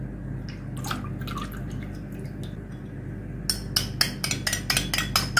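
Coconut milk pouring faintly into a glass mixing bowl. From about three seconds in, a fork clinks rapidly against a small ceramic bowl, about six strikes a second, as egg is beaten.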